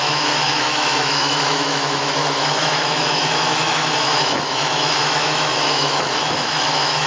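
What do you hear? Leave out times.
HexaKopter multirotor drone's six electric motors and propellers running steadily in a hover, heard from on board the craft: a low hum under a high whine that wavers slightly as the motor speeds adjust.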